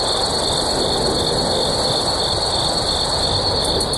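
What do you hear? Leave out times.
Steady insect chorus: a continuous, high-pitched pulsing trill, with short buzzy bursts higher up now and then, over a faint low background rumble.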